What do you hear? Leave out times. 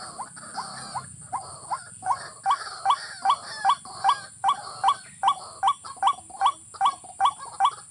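Watercock calls.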